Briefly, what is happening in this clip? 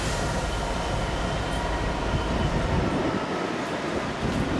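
Class 66 diesel-electric freight locomotive, with its two-stroke V12 engine, hauling a train of loaded coal hopper wagons past.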